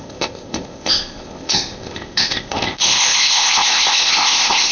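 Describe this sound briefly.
Potato masher knocking and scraping against a heavy cooking pan as it mashes and stirs a thick melted chocolate-and-marshmallow fudge mixture: a run of quick irregular knocks.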